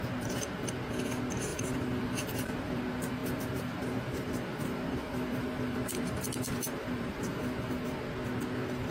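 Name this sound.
airbrush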